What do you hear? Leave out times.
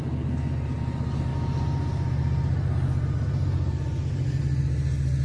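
An Amtrak F59PHI diesel-electric locomotive passes at the tail of a passenger train, with a steady, loud low engine rumble that carries on as it moves away.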